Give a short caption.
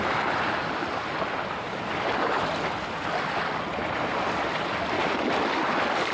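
Wind buffeting the microphone over choppy sea water, a steady rushing that swells in several gusts.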